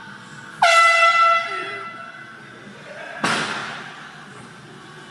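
An air horn goes off suddenly about half a second in, one high steady note that fades over about a second. A loud hissing burst follows about two and a half seconds later.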